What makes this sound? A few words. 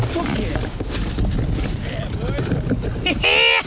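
shotgun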